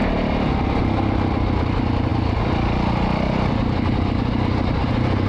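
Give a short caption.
Yamaha dirt bike engine running as the bike is ridden, heard loud from on the bike, its pitch rising and falling with the throttle.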